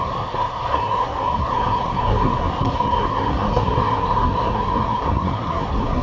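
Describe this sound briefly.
Wind buffeting a racing bicycle's mounted camera microphone at around 30–37 mph, a fluttering low rumble mixed with tyre and road noise, over a steady high hum.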